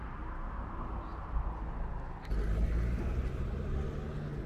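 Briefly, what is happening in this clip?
Cars passing on the road.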